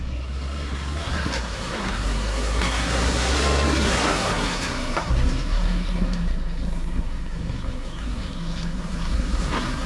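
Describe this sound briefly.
Mahindra Thar driving over rough off-road ground: a steady low engine and drivetrain rumble with tyre noise, and scattered knocks and rattles.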